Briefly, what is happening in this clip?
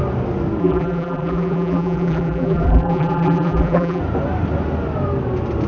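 Cummins LT10 six-cylinder diesel engine of a Leyland Olympian double-decker bus running under way.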